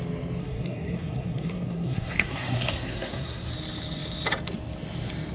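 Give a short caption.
Scattered clicks and taps of a spinning rod and reel being handled, over a steady low engine-like hum.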